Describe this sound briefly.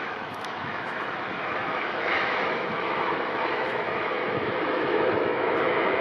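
BAe Jetstream 32 twin turboprop, Garrett TPE331 engines, landing.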